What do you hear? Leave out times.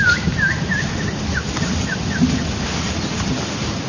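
Runs of short, quick animal chirps, several in a row, over a steady high hiss, with a couple of soft low knocks.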